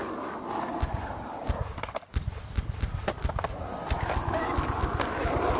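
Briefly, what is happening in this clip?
Skateboard wheels rolling over concrete, with repeated sharp clacks of the board.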